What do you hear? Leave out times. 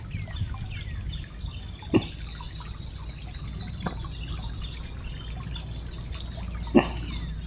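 Stream water dripping and trickling over rocks, with many small clicks and a few faint high chirps.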